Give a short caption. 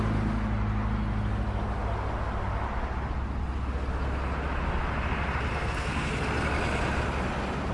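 Steady road traffic noise.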